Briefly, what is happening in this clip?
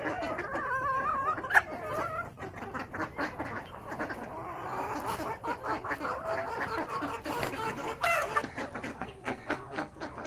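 Flock of desi chickens clucking and calling over one another, many short overlapping calls.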